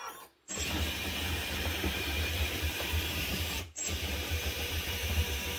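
1/14-scale LESU 850K RC dozer running: a steady whir of its small electric motors and hydraulic pump, with a low hum underneath. It cuts out briefly about half a second in and again near four seconds.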